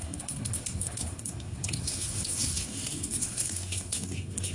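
Mustard oil heating in a hot aluminium kadai, crackling with scattered small pops.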